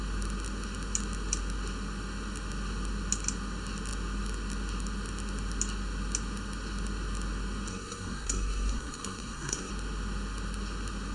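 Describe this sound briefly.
Steady microphone hiss with a low mains hum, and about eight faint clicks, some in pairs, from a computer mouse stepping through a bridge hand viewer.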